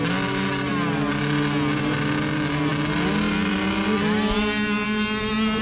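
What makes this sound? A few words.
dirt bike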